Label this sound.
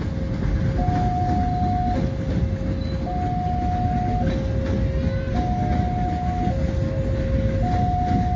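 level crossing alarm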